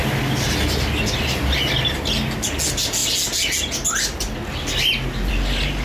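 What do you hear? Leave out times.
Caged budgerigars chirping and chattering continuously in quick, high twitters.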